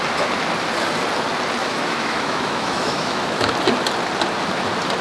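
Steady rain falling, an even hiss throughout, with a few light clicks about three and a half seconds in as metal jerky trays are handled.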